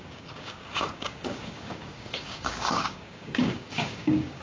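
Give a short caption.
Scattered light clicks, knocks and rustling from handling a plastic funnel and oil bottle at the engine's oil filler, as the funnel is lifted out and set back in.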